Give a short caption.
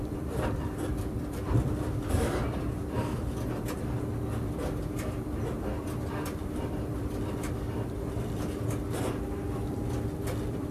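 A train running along the track, heard from inside the driver's cab: a steady low rumble with a held two-note hum, and irregular clicks and rattles throughout.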